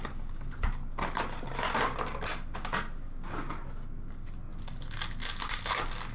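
Foil wrappers of Upper Deck hockey card packs crinkling as the packs are handled, in short irregular rustles, then a denser crinkling stretch about four and a half seconds in as a pack is torn open.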